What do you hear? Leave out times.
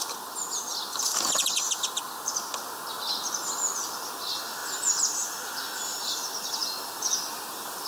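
Small birds chirping over and over in short, high calls, over a steady hum of city background noise.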